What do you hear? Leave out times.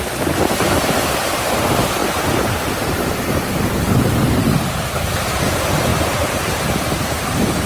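Gusty wind rumbling on the microphone over the wash of small waves breaking along the shore.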